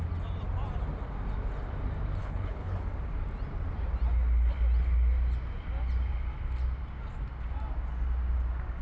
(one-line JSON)
{"title": "Brussels, Square Ambiorix", "date": "2012-01-17 16:27:00", "description": "Children playing, busses all around\nPCM-M10, SP-TFB-2, binaural.", "latitude": "50.85", "longitude": "4.38", "altitude": "61", "timezone": "Europe/Brussels"}